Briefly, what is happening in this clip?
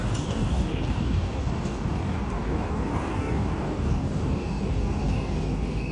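Steady rush of road traffic on a highway: cars, minibuses and heavy trucks passing, with wind rumbling on the microphone.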